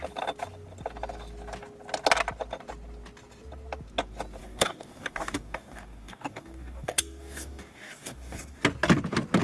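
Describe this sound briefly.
A 2015 Honda Odyssey's plastic upper dash trim panel being handled and fitted into the dashboard, its wiring plugs being connected.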